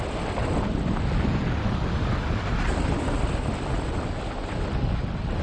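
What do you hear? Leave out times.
Wind rushing over the microphone of a camera mounted on a hang glider in soaring flight.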